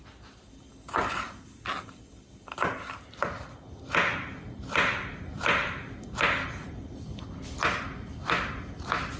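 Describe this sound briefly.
Kitchen knife slicing strawberries and grapes on a plastic cutting board, each cut ending in a sharp tap of the blade on the board.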